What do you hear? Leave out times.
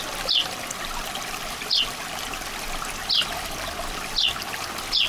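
Water trickling steadily, with about a dozen short, high chirps that fall in pitch, some coming in quick pairs, spaced irregularly over it.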